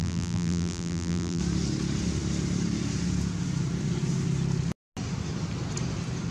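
Steady low engine hum with a constant drone, dropping out for a moment about five seconds in.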